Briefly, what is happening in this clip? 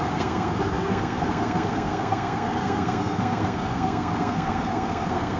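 Steady background machine hum and hiss with one constant mid-pitched tone, level and unchanging.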